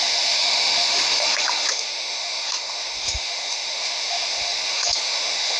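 Scattered sharp clicks of a computer's keys or mouse buttons over a steady background hiss: a few close together about one and a half seconds in, a single one about a second later, and a quick double click near the end.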